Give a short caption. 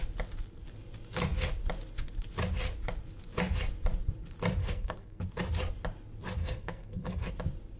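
Chef's knife chopping fresh parsley on a wooden cutting board.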